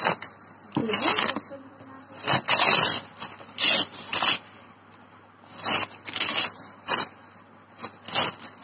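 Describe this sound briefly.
A parcel's packaging being torn open and crinkled by hand.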